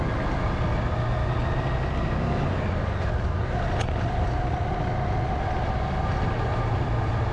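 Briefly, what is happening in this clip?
A moving vehicle, heard from on board: a steady low rumble of running noise with a faint whine that drifts slowly up and down in pitch.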